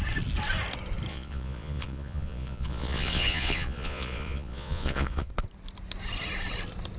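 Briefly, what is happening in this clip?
Spinning reel being cranked in repeated bursts, its gears whirring and rasping as it reels against a heavy hooked fish, over a low rumble of wind on the microphone.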